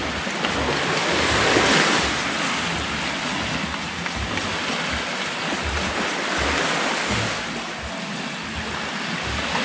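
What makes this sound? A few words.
waves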